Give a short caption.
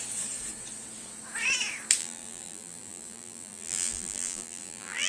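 Tiny kitten meowing.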